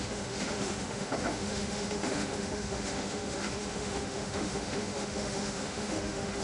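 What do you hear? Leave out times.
Wooden spatula stirring fried eggs through a boiling egg posto curry in a metal kadai, the curry bubbling and sizzling steadily, with scattered clicks of the spatula against the pan.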